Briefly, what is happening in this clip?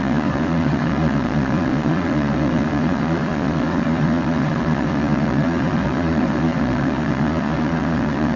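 A steady low mechanical hum with an even hiss over it, unchanging.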